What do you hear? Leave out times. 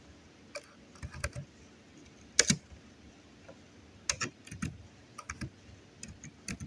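Laptop keyboard being typed on slowly: faint single key clicks at an uneven pace.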